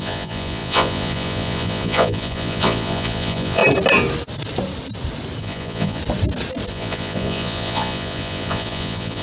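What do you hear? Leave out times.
Kebabs sizzling over a charcoal grill with a steady hiss, while metal tongs click and clink against the grill grate and an enamel bowl as the kebabs are lifted off.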